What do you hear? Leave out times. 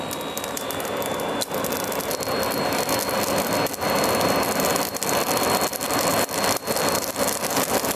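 Wood fire crackling in a concrete-block hearth, with sharp clicks as metal tongs shift the burning wood.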